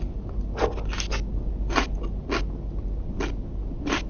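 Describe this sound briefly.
Close-up biting and chewing of crunchy raw vegetables (lalapan) dipped in sambal terasi.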